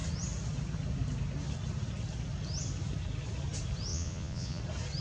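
A bird's short high chirp, rising in pitch, repeated four times with one to two seconds between calls, over a steady low background rumble.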